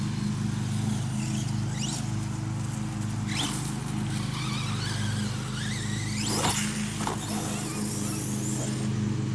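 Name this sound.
RC car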